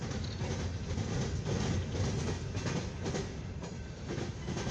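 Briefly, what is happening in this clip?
Long freight train of empty steel coal hopper cars rolling past, a steady rumble with the rapid clickety-clack of wheels crossing rail joints.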